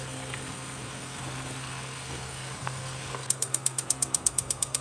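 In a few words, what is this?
stove igniter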